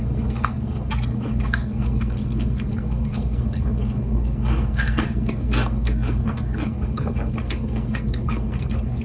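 Close-up chewing and biting of a mint dark chocolate KitKat, with many small crackles and mouth clicks as the wafer is eaten, over a steady low hum.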